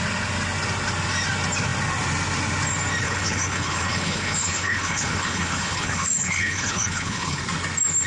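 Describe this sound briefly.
Massey Ferguson 6485 Dyna-6 tractor's six-cylinder diesel engine running steadily under load, pulling a Krone Big Pack square baler at work.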